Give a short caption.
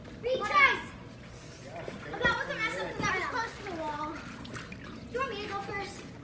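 Children shouting and squealing in a swimming pool, with water splashing.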